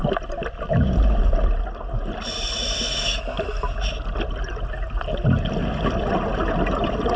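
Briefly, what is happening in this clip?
Scuba diver breathing through a regulator underwater.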